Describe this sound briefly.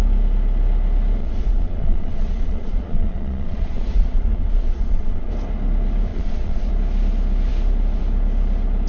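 Car engine running at low revs, heard from inside the cabin as a steady low rumble while the car reverses slowly along the kerb.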